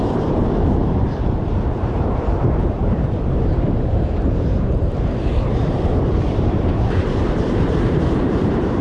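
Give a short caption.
Wind buffeting the microphone over the rush of surf breaking on a beach in a choppy sea; the wash swells and eases in waves.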